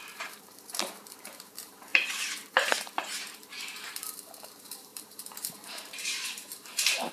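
A utensil scraping and knocking inside a mixing bowl as thick pancake batter is scraped out onto a griddle: soft, scattered scrapes and a few sharper knocks.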